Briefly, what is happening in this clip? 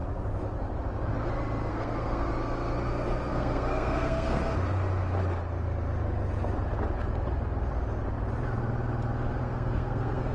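Honda Transalp motorcycle engine running at road speed under wind noise, its pitch rising and falling with the throttle.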